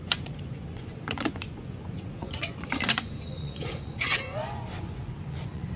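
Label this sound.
steel bowl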